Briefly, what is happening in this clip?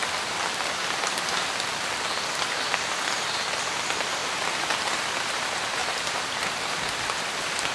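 Steady rain falling, an even hiss with many scattered single drops ticking through it.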